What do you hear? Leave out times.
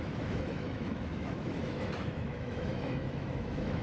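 Double-stack intermodal freight train rolling past close by: a steady rumble of steel wheels on the rails with a continuous hum and a few clicks as the wheels cross rail joints.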